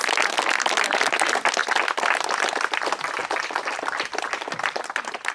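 Crowd applauding, dense clapping that gradually dies down and stops shortly before the end.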